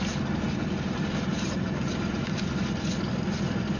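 Small fishing boat's engine idling steadily, with a few faint splashes and drips as a wet cast net is hauled up over the bow.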